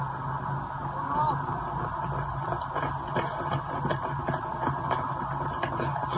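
Running footsteps on a tarmac path as a line of race runners passes close by, a run of quick faint taps from about three seconds in until near the end, over a low steady hum.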